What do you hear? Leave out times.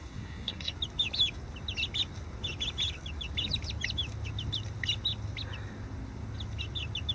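A small flock of five-week-old chicks (Welsummer, Speckled Sussex, Partridge Rock and Easter Egger) peeping and chirping continually, many short high calls overlapping, over a low steady hum.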